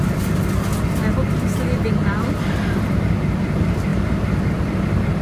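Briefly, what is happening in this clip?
Steady low rumble of a shuttle bus running, heard from inside the passenger cabin, with a few sharp clicks and faint voices in the background now and then.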